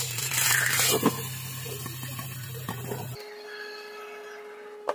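Water poured into a hot, oiled frying pan around a frying egg, sizzling loudly with a few small pops. The sizzle cuts off suddenly about three and a half seconds in, leaving a faint steady hum and a single knock near the end.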